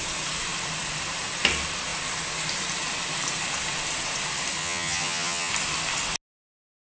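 Thin potato slices deep-frying in hot oil: a steady sizzle with fine crackling, and one light click about one and a half seconds in. The sound cuts off abruptly about six seconds in.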